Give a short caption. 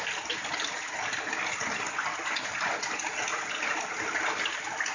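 Steady rain, with water pouring off the edge of a tin roof in a continuous stream.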